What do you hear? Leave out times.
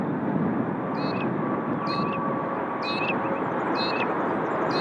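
Strong wind buffeting the microphone, with a distant electric suburban passenger train approaching on the line.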